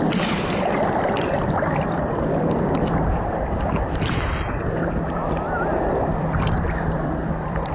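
Choppy sea water sloshing and gurgling right at a microphone held at the waterline as waves pass over it, with a few brief splashes.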